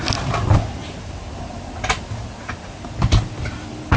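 Scattered clicks and knocks from a camera being handled and raised into a new position, about half a dozen light handling bumps with the sharpest about four seconds in.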